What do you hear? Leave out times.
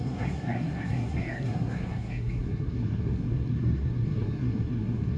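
Steady low rumble inside a moving Metra Electric double-deck electric train, from the wheels on the rails and the running gear.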